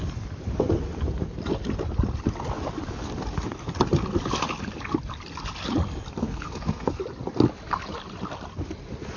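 Irregular small splashes of water with scattered knocks and rustles of hands working at the water's edge.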